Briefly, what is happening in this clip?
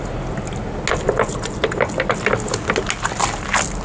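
A handheld plastic spray bottle clicking over and over as it is worked to spray water onto seedlings.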